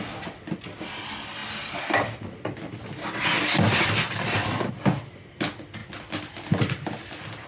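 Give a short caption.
A wooden dining table and chairs pushed and dragged across a laminate floor.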